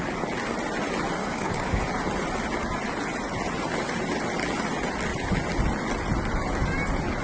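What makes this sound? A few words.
floodwater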